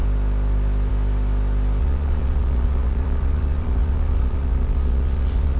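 Steady low electrical hum with a faint hiss, unchanging throughout: mains hum on the audio feed.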